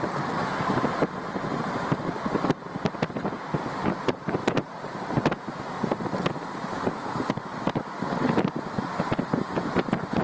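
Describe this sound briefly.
Car road noise heard from inside the moving car, with wind buffeting the phone's microphone and a steady crackle of small knocks and clicks.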